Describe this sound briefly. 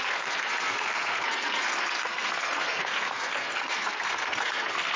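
An audience applauding.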